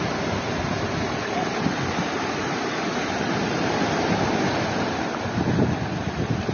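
Stormy Black Sea surf breaking and washing up over a flat rock shore, a steady rush of waves and foam. Wind rumbles on the microphone in gusts in the last couple of seconds.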